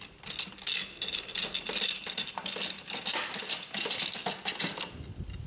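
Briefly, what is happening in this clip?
Hand screwdriver turning screws into the sheet-metal panel of a Brother HL-1110 laser printer.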